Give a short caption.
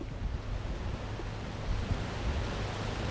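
Wind buffeting the microphone.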